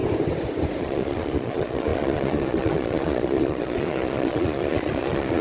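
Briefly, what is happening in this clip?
Wind buffeting the phone's microphone in a steady, loud rumble, with surf breaking on the beach mixed in.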